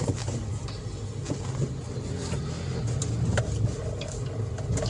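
Toyota Vios engine and road noise heard from inside the cabin while driving: a steady low rumble with a few faint clicks.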